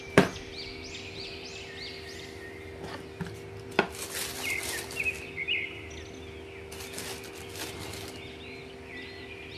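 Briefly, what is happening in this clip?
A shoebox being handled and opened.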